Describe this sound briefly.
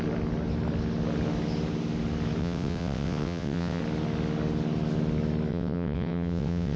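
A motor engine running with a low, steady drone at an unchanging pitch.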